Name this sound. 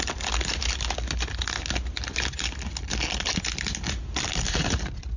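card pack wrapper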